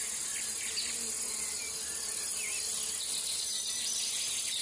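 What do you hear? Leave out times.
Steady chorus of crickets and other insects, with scattered short bird chirps.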